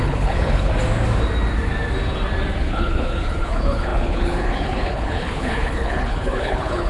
小港區港興里, Kaoshiung City - In the temple plaza
In the temple plaza